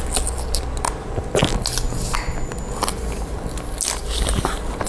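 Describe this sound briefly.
Close-miked eating sounds of a soft cream-and-cake dessert eaten with a spoon.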